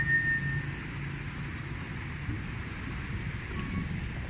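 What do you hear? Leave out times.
City bus engine running as the bus pulls up to the stop.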